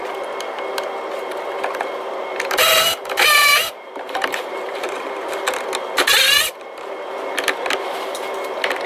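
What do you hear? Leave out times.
Ratchet work on engine bolts.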